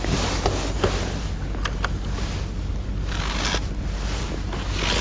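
Low wind rumble on the microphone, with several short rustles and scrapes and two longer hissing swells, one about two-thirds of the way in and one near the end.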